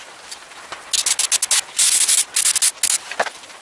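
Fingers rubbing over a painted helmet shell: a string of short scratchy rubs starting about a second in and lasting about two seconds, the longest stretch near the middle.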